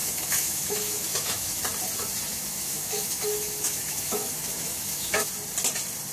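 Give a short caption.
Tuna frying in oil in a stainless steel pan, sizzling steadily, while a wooden spoon stirs it. The spoon makes scattered knocks and short scrapes against the pan.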